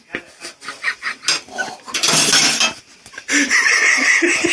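Clinking and clattering of a metal spoon against dishes, a string of short clicks. About two seconds in comes a loud breathy puff from a man with a mouthful of dry ground cinnamon.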